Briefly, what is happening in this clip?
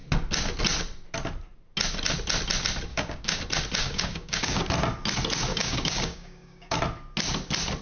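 Olympia manual typewriter being typed on: its keys strike in fast runs of sharp clacks with short pauses between them.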